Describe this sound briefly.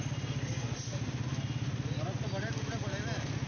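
Street traffic noise.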